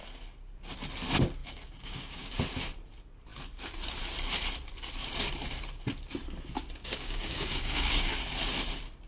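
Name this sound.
tissue paper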